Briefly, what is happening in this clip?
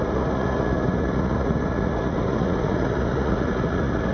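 Steady cabin noise of a Eurocopter EC130 EcoStar tour helicopter in flight: the dense rush of rotor and turbine with a thin steady high whine running through it.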